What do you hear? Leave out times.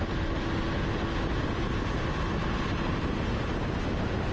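BMW F850GS Adventure motorcycle cruising at about 90 km/h. Its parallel-twin engine runs steadily under a constant rush of wind and road noise.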